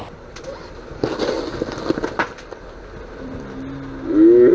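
Minivan rolling slowly onto a cardboard box wedged against a skateboard: faint crackles and a few sharp clicks, then a loud wavering pitched sound in the last second or so as the tyre presses into the box.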